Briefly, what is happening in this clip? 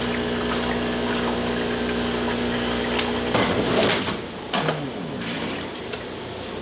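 Miele 6310/6350 bean-to-cup espresso machine running its automatic milk-pipe rinse.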